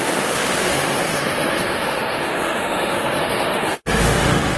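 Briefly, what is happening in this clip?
Mahindra 575 DI tractor's four-cylinder diesel engine running hard under load, hauling a trolley heaped with earth.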